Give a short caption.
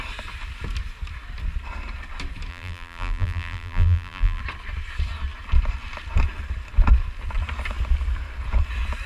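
Ice hockey skates gliding and scraping on outdoor rink ice, with scattered sharp clacks of sticks and pucks. Low rumble of wind buffeting the camera's microphone runs under it.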